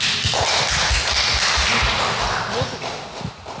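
Handling noise: a rustling hiss with soft, irregular low thumps that fades after about three seconds.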